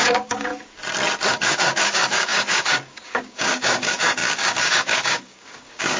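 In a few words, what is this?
machete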